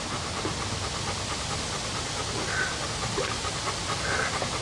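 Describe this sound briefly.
Labrador panting fast and steadily while swimming.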